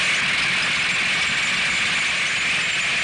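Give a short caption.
Scorpion mine-clearing flail tank running.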